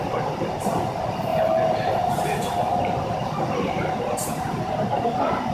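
Ordinary passenger train running along the track, heard from inside the carriage: a steady rumble with a humming tone and a few brief high ticks.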